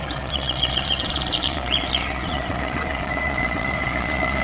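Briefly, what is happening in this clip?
Class 14 diesel-hydraulic locomotive D9526 approaching slowly.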